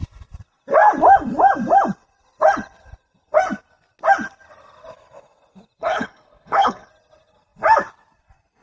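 Hunting hound barking at a wild boar it is holding at bay. A quick run of four barks comes about half a second in, then single barks follow at gaps of about a second, ten in all.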